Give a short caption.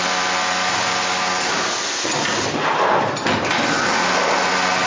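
SCHIPS HS 1216 automatic serging unit with its Juki industrial overlock head sewing at high, steady speed in long runs.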